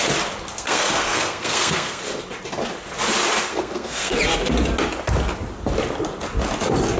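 Footsteps and scuffing as someone walks through a room littered with trash, with rustling in the first half and a few dull thumps about halfway through.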